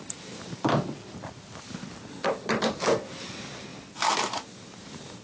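Scattered small clicks and knocks of brass cases and a bullet being handled at a bench-mounted reloading press, with a quick run of three or four clicks about two and a half seconds in and a short scraping rustle just before four and a half seconds in.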